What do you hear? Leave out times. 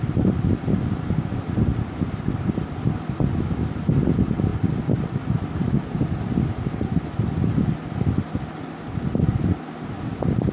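Wind buffeting the microphone.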